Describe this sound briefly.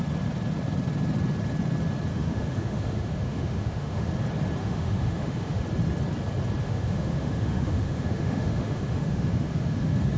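Helicopter running steadily: a constant engine and rotor noise with a thin, steady high whine above it.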